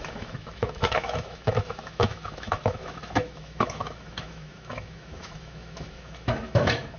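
Diced onion and bell peppers tumbling from a plastic container into a skillet of melted butter: irregular taps and pattering as the pieces drop and the container knocks against the pan, with another cluster of knocks about six seconds in.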